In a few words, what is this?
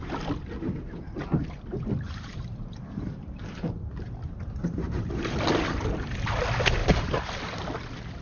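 water splashing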